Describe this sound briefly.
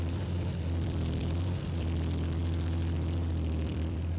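BVP-1 (BMP-1) infantry fighting vehicle's UTD-20 V6 diesel engine running loud and close beneath the deck while the vehicle drives, its pitch rising and falling as the engine speed changes.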